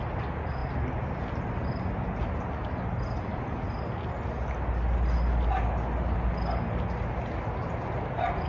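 A dog barking faintly, about three short barks in the second half, over a steady low rumble.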